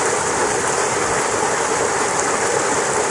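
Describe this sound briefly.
Water gushing out of an outlet beneath a concrete headwall and splashing into a creek: a steady, unbroken rush.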